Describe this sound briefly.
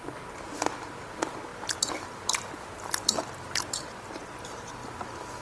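Close-miked eating: chewing and mouth smacks, with scattered sharp clicks of a metal fork against ceramic bowls.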